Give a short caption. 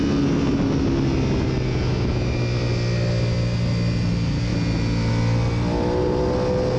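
Sportbike engine at high revs, heard from onboard the motorcycle on track: its pitch climbs steadily under acceleration and drops back at each gear change.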